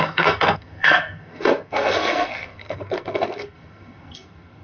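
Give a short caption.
Kitchen handling of a steel saucepan: sharp clinks and knocks of metal, and water poured from a plastic mug into the pan in several splashing pours.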